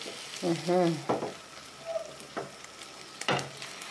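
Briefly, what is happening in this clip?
Omelette of egg, tomatoes and fried potatoes sizzling quietly in a nonstick frying pan. A fork scrapes and taps against the pan now and then as the edges are lifted to let the egg spread, giving scattered sharp clicks.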